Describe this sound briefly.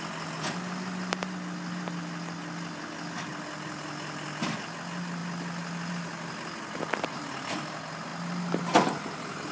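Ford F550's 6.0-litre Power Stroke V8 diesel idling steadily while the Jerr-Dan hydraulic wheel-lift is lowered to the ground, the engine note shifting several times.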